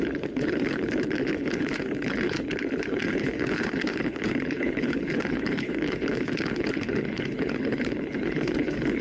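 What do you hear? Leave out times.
Continuous noise of a mountain bike being ridden over rough ground: steady tyre rumble with a dense scatter of small rattles and clicks, and wind buffeting the microphone.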